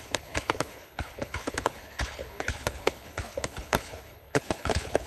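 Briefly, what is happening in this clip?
Aerial fireworks display.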